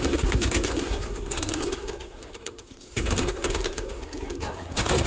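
Domestic pigeons cooing in a loft nest box, with low bumps and rustling close by. The sound dips quieter about two seconds in, then grows louder again.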